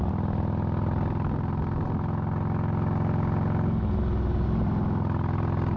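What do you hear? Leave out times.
Motorcycle engine running while riding, its pitch drifting gently up and down with the throttle.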